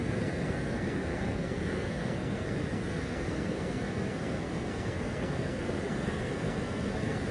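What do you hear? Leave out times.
Sea surf breaking and washing up a sandy beach: a continuous deep rushing wash.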